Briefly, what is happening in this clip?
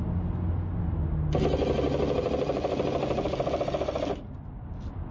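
Reciprocating power saw cutting through the plastic bumper cover of a Toyota Prius, in three runs.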